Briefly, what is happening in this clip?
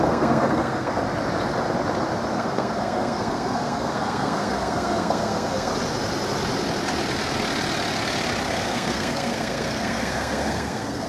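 Lisbon heritage trams on route 28 running along street rails.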